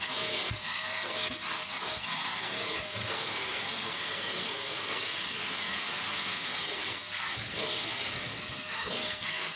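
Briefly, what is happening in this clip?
Cheap ash vacuum cleaner running at full power.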